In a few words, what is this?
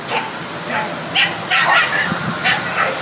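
dog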